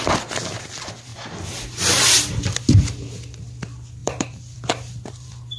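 Handling noise from a phone held close to the face: scattered sharp clicks and taps, a brief rustle about two seconds in and a low thump about three seconds in, over a faint steady hum.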